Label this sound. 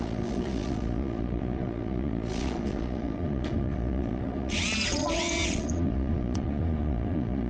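receipt printer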